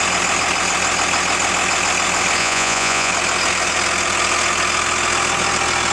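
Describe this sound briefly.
A 1999 Dodge Ram 2500 pickup's engine idling steadily under a broad steady hiss.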